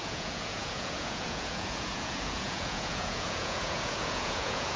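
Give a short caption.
A wide curtain waterfall pouring.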